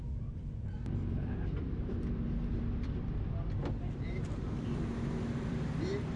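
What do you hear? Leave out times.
Steady low rumble and hum of an executive-class passenger train heard from inside the carriage as it runs, with faint voices now and then.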